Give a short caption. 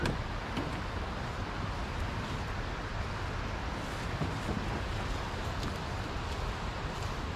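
Steady rumbling wind noise on the microphone.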